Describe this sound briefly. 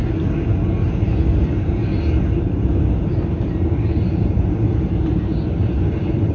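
Running noise heard inside a moving passenger train carriage.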